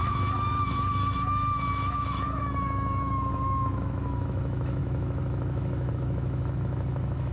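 Ford engine of a Bandit drum wood chipper running steadily, with a high whine over it that sags slightly in pitch and fades out about three and a half seconds in, as the chipper drum spins up to speed.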